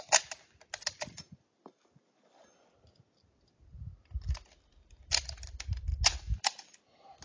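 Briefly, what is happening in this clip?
Metallic clicks and clacks of a Lee-Enfield SMLE No. 1 Mk III rifle being loaded from empty: the bolt is worked and rounds are pushed into the magazine, in several short bursts of clicks.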